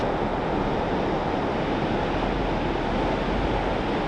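Ocean surf breaking and washing onto a sandy beach: a steady rush of waves.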